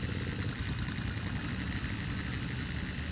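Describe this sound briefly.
Quadcopter drone's rotors and motors, heard from its own on-board camera.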